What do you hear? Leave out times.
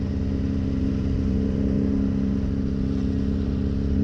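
Kawasaki sport bike's engine pulling up through the gears, heard from the rider's seat over wind rush.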